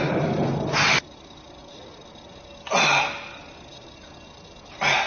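A weightlifter's forceful breathing while lifting a barbell. Heavy breathing cuts off abruptly just over half a second in, then come two short, sharp exhales about two seconds apart with the stiff-leg deadlift reps.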